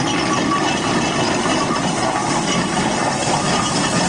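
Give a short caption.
Steam ploughing engine running steadily, a continuous mechanical clatter with hissing steam.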